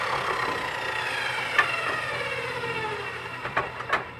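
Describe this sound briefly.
Electric miter saw cutting wooden deck balusters, three cuts.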